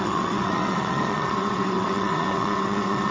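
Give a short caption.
Ankarsrum 6230 stand mixer running steadily while kneading bread dough.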